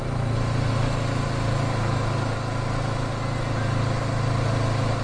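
Motorcycle engine running at a steady cruise while riding, a constant low drone heard from on the bike.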